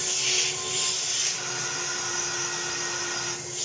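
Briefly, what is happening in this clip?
Miele S220 vacuum cleaner motor switching on and spinning up to a steady high-pitched whine with rushing air. The pitch is raised because it is pulling through a Hoover Vortex triple-cyclone unit that restricts the airflow. A crevice tool sucks up cat hair.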